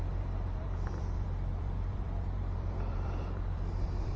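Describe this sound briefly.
Steady low rumble throughout.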